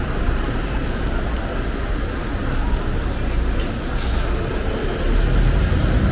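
Steady traffic noise on a wet city street: a low rumble of passing vehicles that grows heavier in the second half, with two brief, faint high squeaks in the first half.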